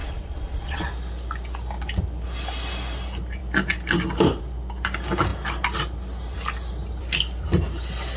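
Kitchen knife cutting into a whole olive flounder on a plastic cutting board: scattered wet slicing and squishing sounds with short knocks, the loudest about four seconds in, as the head is cut off.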